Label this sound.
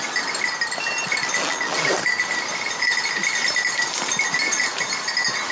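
dog bell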